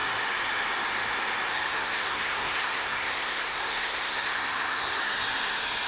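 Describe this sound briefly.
Electric drill running steadily as a spinning abrasive attachment scours rust off meat grinder parts.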